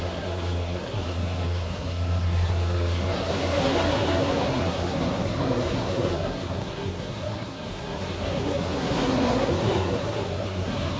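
Seaside wind and surf ambience, a steady wash of noise that swells and eases, with a low hum underneath that is strongest in the first few seconds.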